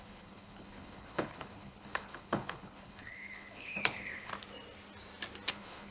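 Scattered light taps and scuffs from a kitten playing with a feather wand toy on a carpeted cat tree, over a low steady hum. A short, faint squeak is heard a little past the middle.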